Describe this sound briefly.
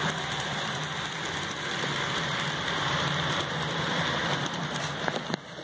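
HO scale model freight train running along the track: a steady rumble and hiss of small wheels on the rails.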